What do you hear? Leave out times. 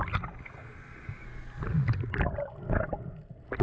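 Underwater sound picked up through a camera housing while freediving: bubbles gurgling and water moving, with scattered clicks and knocks.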